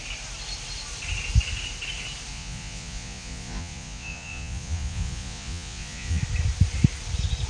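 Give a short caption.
Cygnets giving short, high-pitched peeping calls, scattered throughout.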